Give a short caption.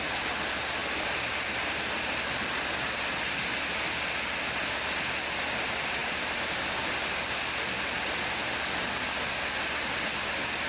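A rotary bottle-filling machine and its slat-chain conveyor running, a steady, even machine noise with no pauses or changes.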